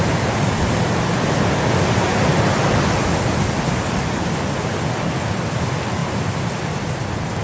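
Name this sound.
rain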